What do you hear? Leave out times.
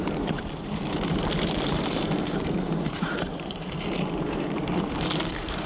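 Swarm of wild honeybees buzzing steadily around their exposed comb, over frequent crinkling and crackling of a plastic bag as the honeycomb is worked down into it by gloved hands.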